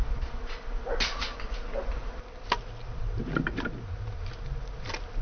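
A flying insect buzzing, with a few sharp clicks and knocks scattered through it.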